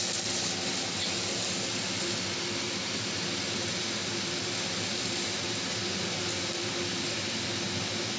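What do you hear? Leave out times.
Metal kebab skewers clinking against a wire grill rack over a gas burner, a few sharp clinks spread through a steady hum and hiss.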